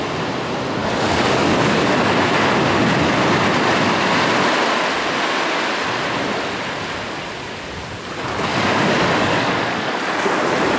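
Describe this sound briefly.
Ocean surf: waves breaking on the shore one after another.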